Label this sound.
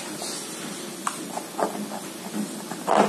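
plastic bag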